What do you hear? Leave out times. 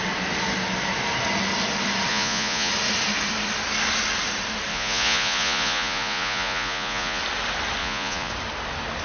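Road traffic: cars passing on a wet road, a steady rush of tyre noise.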